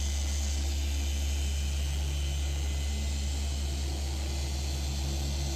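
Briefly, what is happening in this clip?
Dual-action car polisher running steadily with a foam pad on black car paint: a loud, even motor drone with a deep hum.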